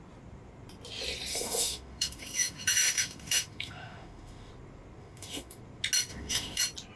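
A metal spoon clinking and scraping against a glass bowl in two quick clusters of clinks. A short slurp of spicy noodles comes about a second in.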